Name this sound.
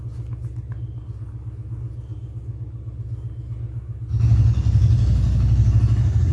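rumble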